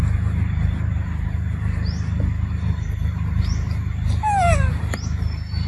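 A macaque gives one short call that slides down in pitch, about four seconds in, over a steady low rumble. Small birds chirp faintly a few times.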